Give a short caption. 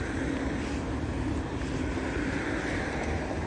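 Steady street noise: road traffic with wind rumbling on the phone's microphone as she walks.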